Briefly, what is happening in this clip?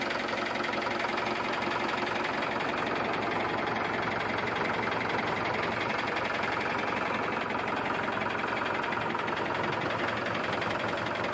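1977 SAME Saturno 80 tractor's air-cooled diesel engine idling steadily.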